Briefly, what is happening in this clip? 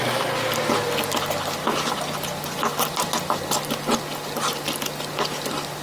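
Muesli's plastic inner bag crinkling and muesli pouring out.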